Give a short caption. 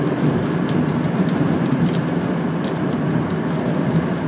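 Steady road and engine noise of a car cruising at motorway speed, heard from inside the car.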